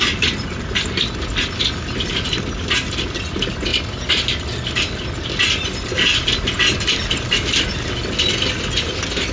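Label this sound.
computer mouse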